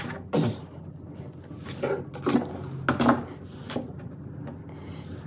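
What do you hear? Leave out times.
Scattered rustles, scrapes and light knocks of hands working a long steel needle and warp cord through thick rope and pressing the rope coils flat on a table.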